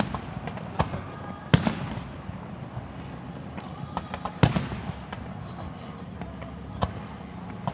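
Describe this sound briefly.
Professional fireworks display: aerial shells bursting overhead in an irregular series of sharp bangs, several coming in quick clusters, some trailing off in a short echo.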